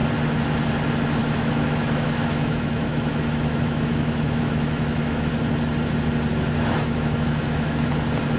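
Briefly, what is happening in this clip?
MCI D4000 commuter coach's Detroit Diesel Series 60 engine idling steadily.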